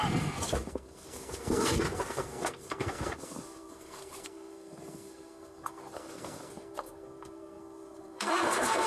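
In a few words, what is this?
engine starter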